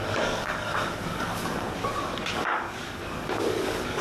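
A few short sharp knocks and pops, the loudest about two-thirds of the way through, as a patient is taken back onto a padded chiropractic table in a supine thoracic adjustment.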